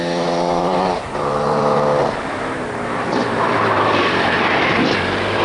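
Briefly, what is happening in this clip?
KTM enduro motorcycle engine revving hard under load as it is ridden up a muddy forest track, its pitch rising and falling with the throttle.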